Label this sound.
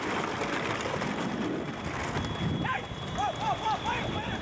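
shouting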